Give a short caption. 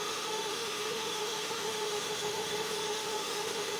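Metal Devil 14-inch dry-cut metal chop saw cutting through a piece of forged alloy steel (4140 or 4130), a loud, steady grinding whine.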